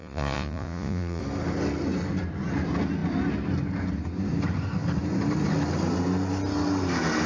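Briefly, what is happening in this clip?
1997 Ford Ranger's engine, heard from inside the cab, running and being revved up and down repeatedly during a demolition derby, with scattered knocks and clanks from the truck body.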